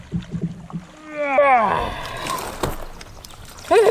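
A largemouth bass being reeled in through surface weeds, with a quick run of clicks and splashes. About a second in comes a loud, drawn-out vocal cry falling in pitch, and a shorter one near the end, as the angler reacts while landing the fish.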